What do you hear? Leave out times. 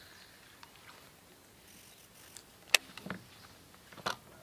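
Several sharp clicks and knocks from handling gear on a small boat.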